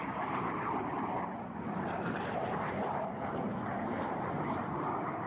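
A small jet aircraft's engine noise, a steady rushing roar as it flies an aerobatic display overhead.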